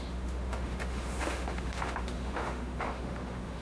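Light scattered knocks and scrapes of a ceramic tile being handled and measured on a wet tile saw's table, over a steady low hum.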